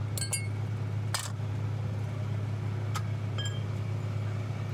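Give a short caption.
A steady low engine drone, with a few sharp metallic clinks and clanks, some of them ringing briefly, from a spanner working the nuts on a truck's wheel hub.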